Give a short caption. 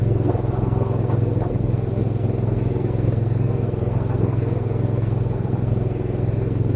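Small 3 hp petrol engine of a fire-fighting water pump running steadily and faintly at part throttle with the choke on, warming up after a cold start.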